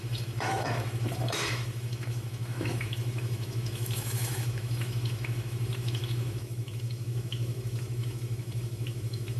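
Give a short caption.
Kitchen sounds: a steady low hum throughout.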